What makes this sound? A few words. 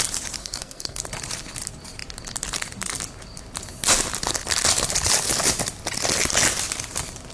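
pack wrapper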